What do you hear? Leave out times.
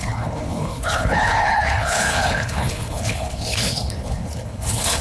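Light clicking and crackling of dry leaves and stones as long-tailed macaques pick through the litter on rocky ground.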